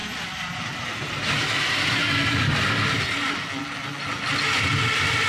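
Cordless drill driving screws up into the wooden underside of a kitchen cabinet, running in two long spells with a short easing between them.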